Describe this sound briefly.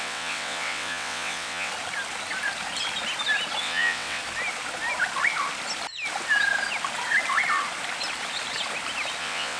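Shallow stream running over rocks: a steady babbling rush of water, with short chirps over it that grow louder a few times.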